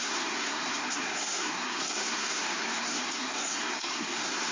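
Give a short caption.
Freshly dropped coffee beans rustling and rattling as they are stirred with a wooden stick in the perforated cooling tray of a Coffee-Tech FZ-94 lab roaster, over the roaster's steady fan noise.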